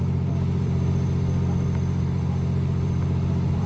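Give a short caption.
A fishing boat's engine running steadily.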